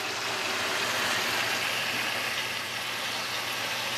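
Steaks frying with a steady sizzle, an even hiss with no breaks, over a faint constant low hum.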